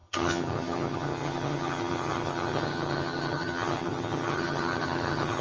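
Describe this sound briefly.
Drill press running with a twist bit boring into a wooden pen blank.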